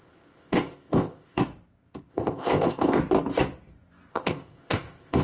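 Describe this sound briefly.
Repeated sharp knocks, about a dozen in uneven clusters: an existing fastener in the truck's body being struck left and right to work it free of its hole.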